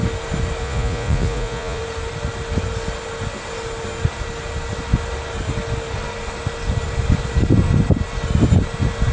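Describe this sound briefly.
Hydraulic system of a radio-controlled miniature Liebherr 944 demolition excavator working as its long-reach boom rises: a steady pump hum.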